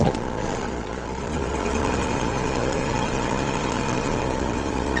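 A car engine idling steadily with a low hum, after a brief rushing swish just after the start.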